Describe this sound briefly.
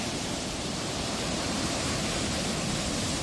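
Steady rushing noise of ocean surf breaking and washing, swelling and easing slowly.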